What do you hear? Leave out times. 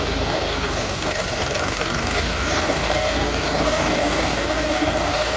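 Powertrac Euro 50 tractor's diesel engine running steadily while it pulls a rotary tiller through a flooded paddy field.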